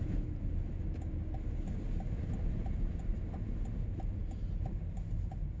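Car cabin noise while driving: a steady low rumble of engine and tyres on the road, with a light, regular ticking about three times a second.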